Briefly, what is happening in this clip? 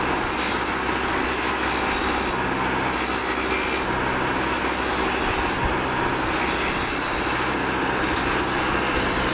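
Electric woodworking machine running steadily while a board is fed past its cutter, held down by a manual hold-down jig.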